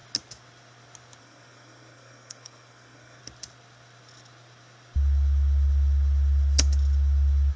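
Steady sub-bass sine tone of about 70 Hz from REAPER's tone generator plugin, a deep hum that comes in suddenly about four and a half seconds in and stops sharply near the end. Before it, a few faint clicks.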